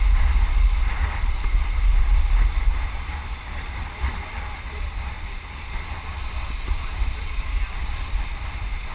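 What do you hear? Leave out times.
Wind buffeting the microphone of a helmet-mounted action camera on a road cyclist riding at speed.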